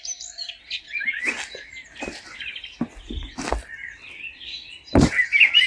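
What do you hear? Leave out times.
Songbirds chirping and singing all through.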